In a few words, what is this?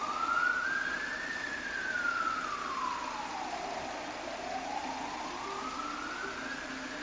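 siren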